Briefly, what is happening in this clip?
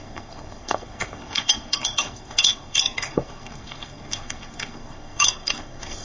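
Close-miked eating sounds of chicken adobo being chewed and sucked off the bone.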